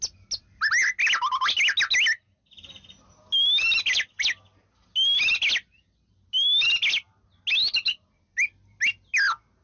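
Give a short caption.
White-rumped shama (murai batu) singing loudly.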